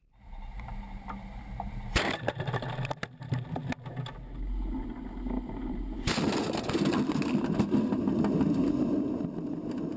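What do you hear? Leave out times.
Wind and water rushing over a microphone on a fast-moving boat, loud and noisy. The sound changes abruptly several times.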